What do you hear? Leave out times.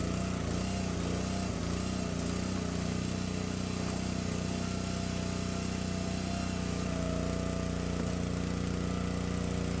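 Gravely 22-ton log splitter's small gas engine running steadily while its hydraulic wedge is driven down through a large ash round.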